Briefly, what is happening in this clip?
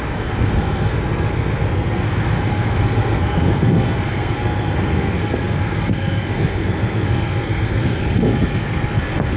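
Steady low rumble of the 5,400 TEU container ship Maersk Danube under way as it passes, with a faint steady hum above it and a few brief louder swells.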